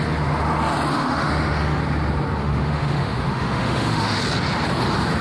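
Steady road noise of a car driving, heard from the moving car: a low engine and tyre hum under a rushing noise. The rushing swells about half a second in and again around three and a half to four and a half seconds in.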